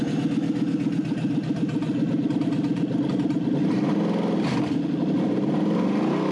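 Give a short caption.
Toyota 1UZ-FE V8 engine running on a test stand under a newly wired Link ECU loom, idling steadily.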